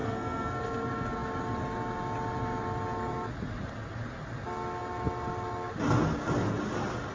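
A car horn held in one long blast of about three and a half seconds, then a shorter blast of about a second, sounding as a warning to a dump truck driving with its tipper bed raised. Steady road and engine rumble heard from inside a moving car runs underneath.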